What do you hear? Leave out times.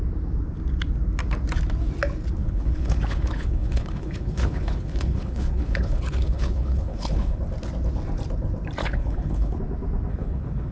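Steady low wind rumble on the microphone.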